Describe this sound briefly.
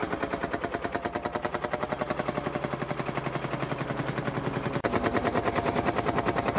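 Field Marshall tractor's single-cylinder two-stroke diesel running under load while ploughing, with a rapid, even exhaust beat.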